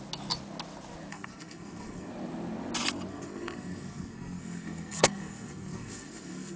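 Small metallic clicks and a brief scrape as the antique Victorian sewing machine's metal slide plates are handled, with one sharp click about four and a half seconds in. A steady low hum runs underneath.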